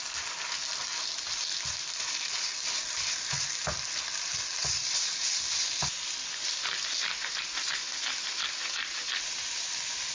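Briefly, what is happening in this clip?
Chopped onion, and later onion with ground beef, sizzling in oil in a nonstick frying pan, with a spatula clicking and scraping against the pan as it is stirred.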